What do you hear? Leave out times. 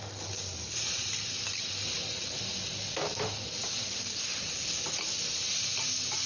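Chicken and masala sizzling in a small metal balti pan over a gas flame.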